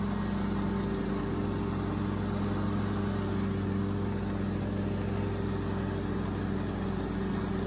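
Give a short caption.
Commercial lawn mower's engine running steadily under load while mowing, one even drone that does not change.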